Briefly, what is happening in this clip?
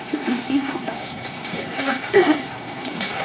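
Puppies play-fighting, giving short whines and yips.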